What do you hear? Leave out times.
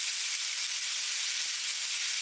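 Marinated beef short ribs sizzling on a very hot ridged grill pan, searing over high heat.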